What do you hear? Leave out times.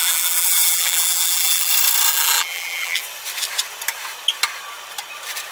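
Freshly sharpened bowl gouge cutting the outside of a spinning Fijian mahogany bowl blank on a wood lathe.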